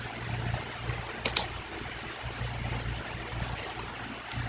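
Computer mouse button clicks over faint room hiss and a low hum: a quick double click about one and a half seconds in, and another near the end.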